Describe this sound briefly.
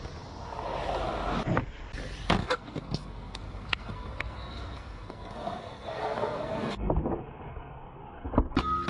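Skateboard wheels rolling on concrete, with sharp clacks of the board popping and landing again and again as tricks are done around a metal rail. The sound breaks off abruptly a few times as one clip cuts to the next.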